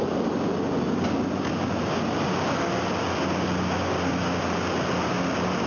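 Gondola lift station machinery running: a loud, steady low hum and rumble from the drive and the tyre conveyors that move the cabins through the station. It eases off slightly near the end.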